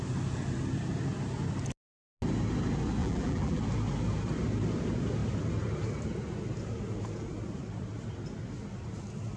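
Steady low rumbling background noise that cuts out completely for about half a second one and a half seconds in, then comes back and slowly fades over the last few seconds.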